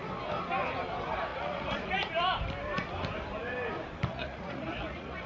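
Indistinct voices of players and spectators calling out across an open sports ground, with no clear words, and a single sharp knock about three-quarters of the way through.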